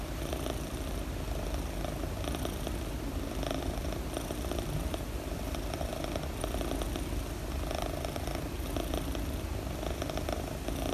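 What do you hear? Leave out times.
A British Longhair kitten purring softly and steadily while being stroked as it sleeps.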